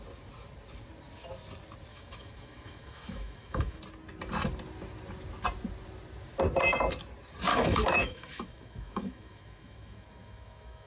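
A few short knocks and rubbing sounds of hard objects being handled by hand, the loudest two about six and a half and seven and a half seconds in.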